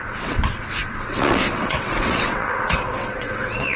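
A few sharp knocks at irregular spacing with some rustling between them; the loudest knock comes about half a second in and has a dull thump beneath it. A short rising-and-falling chirp sounds near the end.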